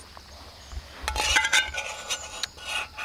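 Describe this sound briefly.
Dishes clinking and rubbing.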